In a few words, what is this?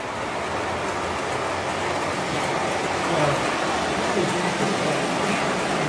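model train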